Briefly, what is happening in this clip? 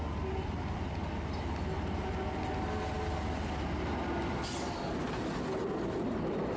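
Diesel engine of the T426 003 rack-and-adhesion shunting locomotive running steadily as it moves slowly past close by, with a deep drone and the rumble of its wheels on the rails.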